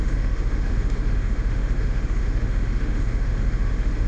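Steady low rumble with no speech, even in level throughout.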